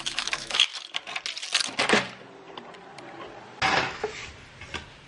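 Handling noise: a quick run of clicks and rattles for about two seconds, then two short bursts of noise about three and a half and four and a half seconds in.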